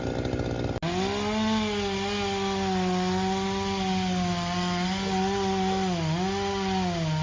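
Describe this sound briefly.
Chainsaw running at high revs, its pitch dipping and recovering several times as it bogs down in cuts through limbs.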